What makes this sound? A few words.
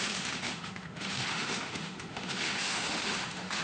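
wrapping paper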